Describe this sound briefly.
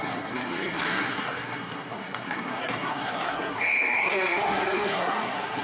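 Ice hockey game in a rink.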